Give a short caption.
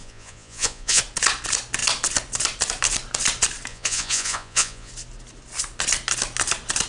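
Deck of tarot cards being shuffled in the hands.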